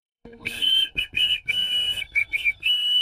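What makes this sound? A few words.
whistling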